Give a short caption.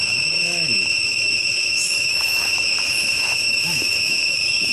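Insects trilling in a steady, unbroken high-pitched drone.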